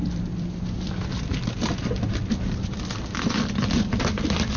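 A knife cutting and picking at packing tape and plastic wrap on a cardboard box, making crinkling and a scatter of sharp clicks and scrapes, busiest in the second half. A steady low hum runs underneath.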